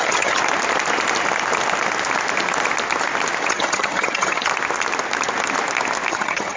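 Audience applauding, the clapping slowly thinning and dying away near the end.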